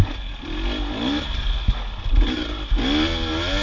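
Single-cylinder two-stroke engine of a KTM 250 XC TPI enduro bike revving up and down in short bursts while being ridden off-road, with a harder pull about three seconds in. There is a thump near the start.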